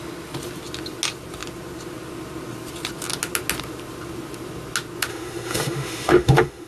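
Handling noises from lacing a leather axe sheath: scattered light clicks and ticks as the lace is worked through the holes, then two close knocks near the end, the first the loudest.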